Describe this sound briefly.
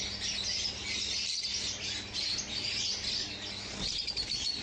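A caged flock of lovebirds chattering in a dense, continuous stream of high-pitched chirps, with wings fluttering now and then as the birds move about.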